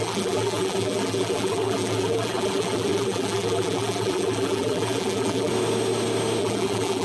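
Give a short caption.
Eureka Lightspeed 4700 upright vacuum cleaner running steadily.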